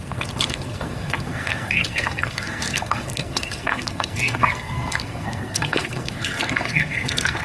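Hands sloshing and squelching in a shallow hole of muddy water, with irregular small splashes and drips as a fish is lifted out and the hands dig back into the mud.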